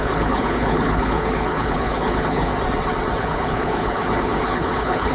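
Grain auger running steadily, a constant low mechanical drone with the hiss of soybeans moving from a gravity wagon through the auger.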